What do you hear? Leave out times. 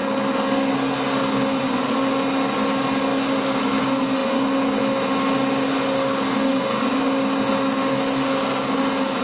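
Handheld stick blender running steadily in thick cream-soap batter, with a steady motor hum, mixing the oils and lye toward trace.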